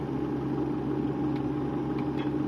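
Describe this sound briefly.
Bobcat mini excavator's diesel engine running steadily under hydraulic load while the machine levers itself onto a truck bed with its boom, the engine note shifting a couple of times as the controls are worked.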